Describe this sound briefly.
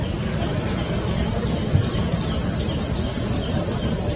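A chorus of insects singing in one steady, high-pitched, unbroken drone.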